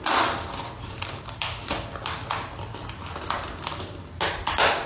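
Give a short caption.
Foam-board puzzle pieces being pressed out of their printed sheets by hand: irregular sharp snaps and clicks, with the boards scraping and rustling in between.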